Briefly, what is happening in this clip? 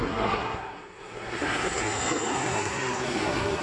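Racing car engines running hard at high revs.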